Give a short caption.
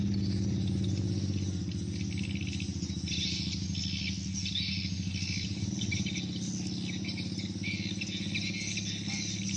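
A flock of swiftlets giving dense, rapid high twittering chirps throughout.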